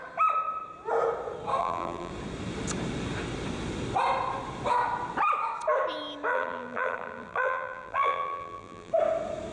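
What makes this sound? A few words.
dog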